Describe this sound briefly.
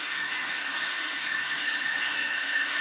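Electric air pump switched on.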